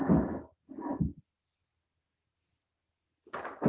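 A woman's speaking voice trailing off, then a short spoken sound about a second in, followed by about two seconds of near silence before she starts speaking again near the end.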